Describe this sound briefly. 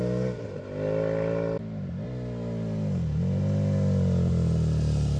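Motorcycle engines passing through a hairpin bend. The first bike accelerates with its engine note climbing.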